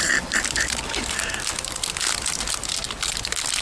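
Plastic snack wrapper crinkling and tearing as it is pulled open by hand: a string of short, irregular crackles.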